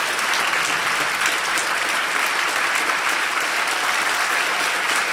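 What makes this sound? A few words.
applause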